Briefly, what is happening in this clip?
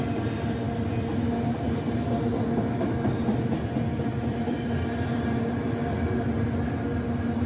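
CN freight train's autorack cars rolling past close by: a loud, steady rumble and rattle of wheels on rail, with a steady droning tone running through it.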